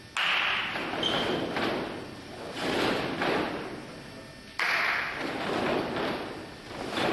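A group of sabre fencers stamping and lunging in unison on a hall floor: heavy foot thumps that echo round the hall. The two loudest come about half a second in and near five seconds in, with smaller footfalls between.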